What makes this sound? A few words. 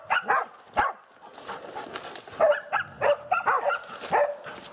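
dog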